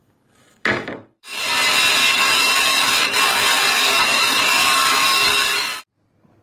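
Table saw ripping a board of Australian oak: a steady, loud cutting noise with a thin whine in it, lasting about four and a half seconds and cutting off abruptly. Just before it, about half a second in, there is a short sharp burst.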